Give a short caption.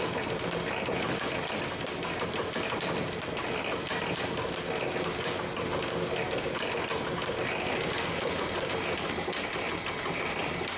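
Atlas 7B metal shaper running under power, its ram stroking back and forth as the lathe bit planes a cut in aluminum. The machine runs steadily with regular clicks, typical of the ratcheting automatic table feed stepping the work over each stroke.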